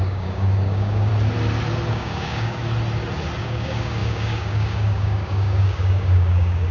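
Diesel farm tractor engine running steadily under load as it pulls a tillage implement through the soil: a low, steady engine drone with a broad hiss over it.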